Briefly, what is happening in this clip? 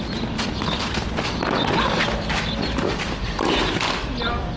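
Tennis ball struck by rackets in a short rally on a clay court.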